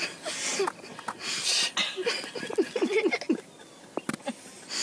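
People stifling laughter inside a car: breathy snickers, then a quick run of short chuckles about halfway through. A single sharp click comes near the end.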